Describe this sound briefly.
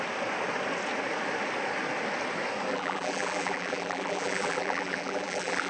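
Shallow mountain stream running over a stony riffle: a steady, even rush of water.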